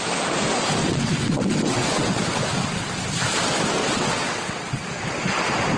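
Wind buffeting the microphone outdoors, a rushing hiss that swells and eases in gusts.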